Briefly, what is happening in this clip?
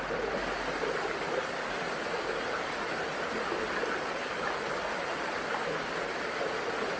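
Ornamental garden waterfall.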